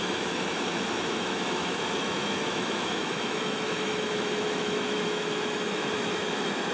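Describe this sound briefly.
Caterpillar TL1055C telehandler's diesel engine running steadily under hydraulic load as the boom is raised and lowered, with a constant tone that wavers slightly in pitch.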